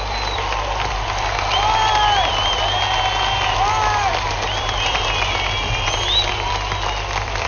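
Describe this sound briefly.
A large concert audience applauding and cheering, with calls rising above the clapping.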